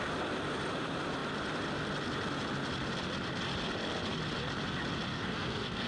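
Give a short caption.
Motorcycle engine under heavy wind rush on a helmet-mounted microphone.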